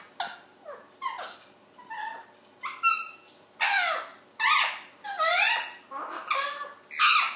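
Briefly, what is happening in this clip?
Ringneck parrot calling over and over, a run of sharp screeches that each slide down in pitch.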